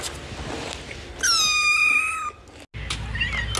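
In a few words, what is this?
cat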